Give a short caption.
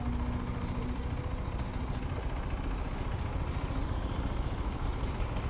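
Single-cylinder motorcycle engine running steadily under a heavy low rumble, heard from the rider's seat.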